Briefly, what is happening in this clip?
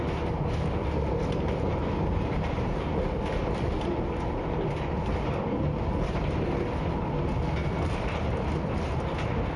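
Funicular car running steadily down its track: a continuous rumble of steel wheels on rails, with a steady faint whine and light scattered clicks.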